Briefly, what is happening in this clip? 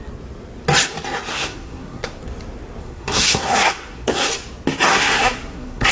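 A spoon scraping thick soap out of an Oster electric roaster's pan, in irregular scrapes of varying length with quieter gaps between.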